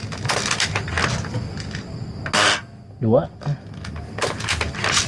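Chinese-made spring-powered M16 airsoft rifle fired once, a single sharp snap a little past halfway, with plastic clicks from the gun being cocked before and after the shot.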